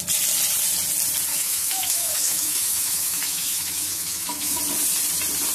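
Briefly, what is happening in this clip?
Brinjal (aubergine) slices dropped into hot mustard oil in a frying pan.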